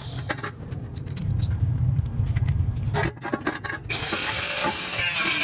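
Knocks and clicks of a steel tube being handled against a stone step. About three and a half seconds in, an angle grinder's abrasive cut-off disc bites into the steel tube, a steady grinding cut.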